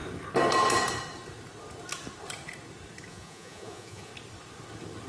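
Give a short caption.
Glass bowls clinking on a worktop.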